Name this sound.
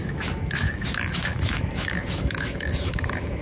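spray can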